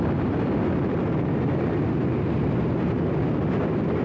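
Steady, loud wind rumble over the microphone mixed with the running noise of a Benelli motorcycle riding at road speed.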